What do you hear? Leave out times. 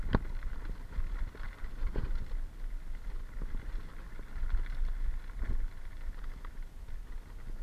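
Mountain bike rolling fast downhill on a gravel track: a steady rumble of tyres on gravel and wind on the microphone, with several sharp knocks and rattles as the bike jolts over bumps.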